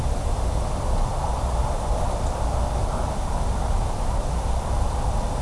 Dorridge, West Midlands, UK - Garden 2
3 minute recording of my back garden recorded on a Yamaha Pocketrak
Solihull, UK